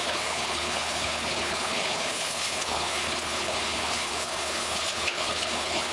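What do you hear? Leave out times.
Mini excavator's diesel engine running steadily under load, with wood cracking and splintering and debris clattering now and then as its bucket tears apart a timber-framed extension.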